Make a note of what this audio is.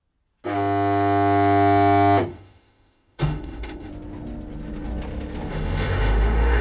Soundscapes > Other
Railway Turntable
German railroad turntable from ERA III (steam era).